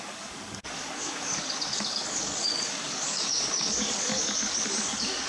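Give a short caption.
Woodland birdsong.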